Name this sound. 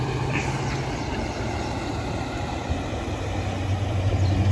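engine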